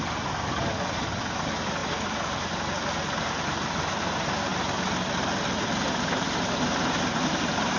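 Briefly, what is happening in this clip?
Sonalika DI 47 RX tractor's diesel engine running steadily while working a rotavator through a flooded paddy field.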